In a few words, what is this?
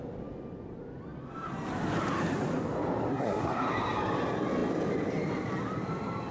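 roller coaster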